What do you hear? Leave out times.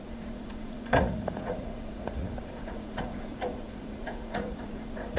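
Hands fitting a SATA cable onto a hard drive inside a computer case: scattered light clicks and taps of plastic and metal.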